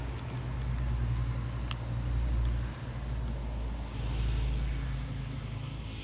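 A steady low engine rumble, with a single light click a little over one and a half seconds in.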